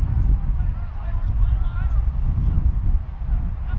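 Wind rumbling on the microphone, with a few faint short calls over it.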